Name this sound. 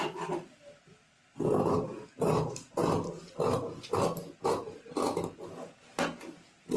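scissors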